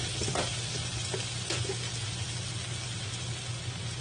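Butter starting to sizzle faintly as it melts in a nonstick wok, over a steady low hum. A few sharp knocks: the loudest just under half a second in, another about one and a half seconds in, and a couple more near the end.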